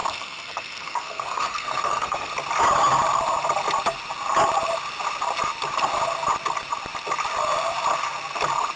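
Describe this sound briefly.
Water splashing and slapping against the hull of a 1962 Sunfish sailboat under way: a continuous uneven wash broken by many small slaps.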